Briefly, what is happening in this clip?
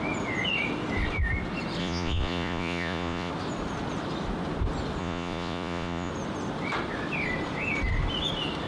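Male common blackbird singing.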